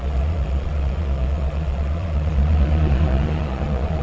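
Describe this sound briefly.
Train locomotive's engine rumbling steadily, growing gradually louder as the train approaches.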